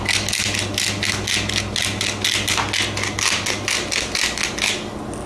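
Hand-twisted pepper mill grinding pepper in quick rasping, ratchet-like strokes, about four a second, stopping about five seconds in.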